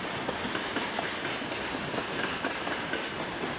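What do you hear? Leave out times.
Freight train of loaded hopper wagons rolling steadily past: a continuous rumble of wheels on rails, thick with rapid clattering clicks.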